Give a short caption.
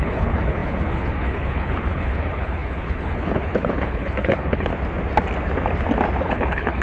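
Wind rumbling steadily on the microphone.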